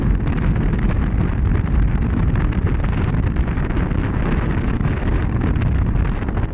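Strong wind buffeting the microphone: a loud, steady low rush.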